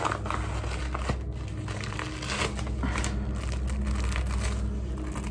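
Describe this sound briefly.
Thin clear plastic bags crinkling in the hands in irregular rustles as they are handled and held up.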